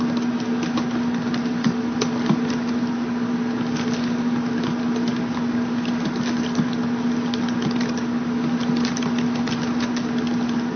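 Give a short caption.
Typing on a keyboard: quiet, irregular key clicks throughout, over a steady low hum.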